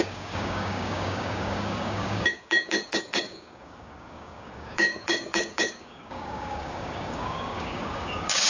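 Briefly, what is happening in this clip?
Ringing hammer blows on red-hot steel, struck in quick runs of several blows with pauses between.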